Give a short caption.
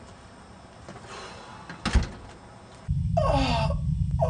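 A door opening and shutting.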